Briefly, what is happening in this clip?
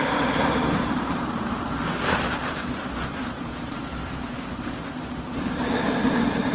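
A person's long, slow breaths close to a clip-on microphone.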